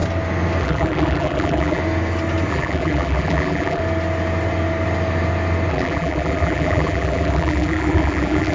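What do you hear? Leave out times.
John Deere 9120 four-wheel-drive tractor's diesel engine running steadily under load as it pulls a mulch finisher through the soil. It makes a low drone with steady whining tones above it.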